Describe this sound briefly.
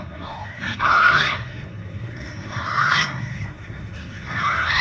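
Domestic ducks and geese calling.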